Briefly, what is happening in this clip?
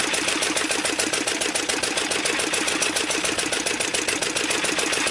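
A small International Harvester engine running steadily and belt-driving an F.E. Myers geared pump jack that is pumping water. The engine and the pump's gears make a fast, even mechanical clatter.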